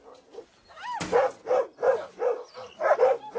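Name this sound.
dog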